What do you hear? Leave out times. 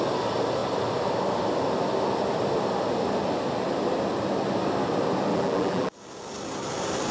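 Turbofan engines of an Embraer 190 jet running as it rolls out and taxis: a steady, even jet noise with a faint low hum.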